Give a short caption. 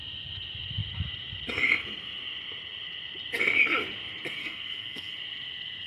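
Steady high-pitched chorus of night insects.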